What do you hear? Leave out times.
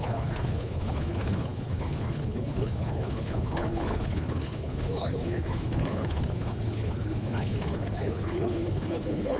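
Nissan Diesel FE6E 6.9-litre diesel engine of a KC-RM bus running in city traffic, heard inside the cabin.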